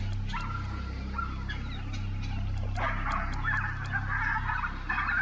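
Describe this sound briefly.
A rabbit screaming in distress as greyhounds attack it.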